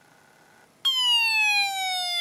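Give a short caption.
Old laptop hard drive making strange noises.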